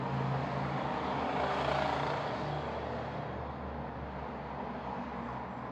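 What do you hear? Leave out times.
A road vehicle passing by.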